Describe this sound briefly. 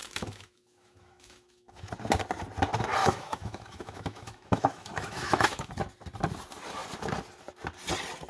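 Plastic shrink-wrap being torn and crinkled off a cardboard trading-card box.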